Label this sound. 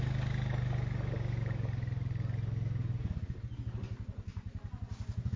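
ATV engine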